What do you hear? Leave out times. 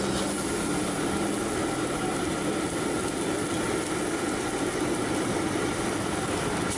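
Steady rushing of a wok burner under rice frying in the wok, with sizzling.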